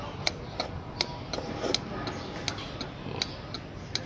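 Three-pin car turn-signal flasher relay clicking steadily, about three clicks a second, as it switches a 21 W bulb on and off: a normal flash rate, showing the flasher still works.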